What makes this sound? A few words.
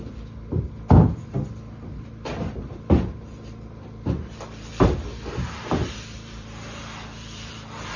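miter saw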